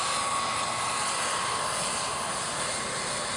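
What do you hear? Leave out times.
Radio-controlled scale model helicopter flying low and hovering.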